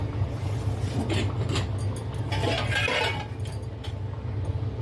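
A small metal spoon clinking against a spice container several times as garam masala is scooped out, the loudest clink about three seconds in, over a steady low hum.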